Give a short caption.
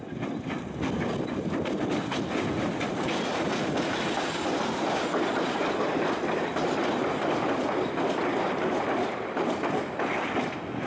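Hythe Pier Railway's small electric train running past along the pier track, its wheels clattering on the rails.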